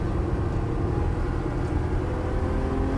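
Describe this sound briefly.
Air-cooled flat-six engine of a 1976 Porsche 911 race car, heard from inside the cabin while lapping a track. The engine is under load.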